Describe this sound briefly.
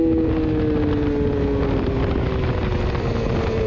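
A 600cc racing motorcycle's engine heard from onboard at speed. Its pitch climbs under acceleration and falls with braking and gear changes, with a few quick dips and wobbles, over a constant rush of wind.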